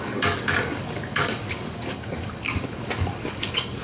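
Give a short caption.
Scattered clicks and taps of wooden chopsticks picking up grilled beef slices.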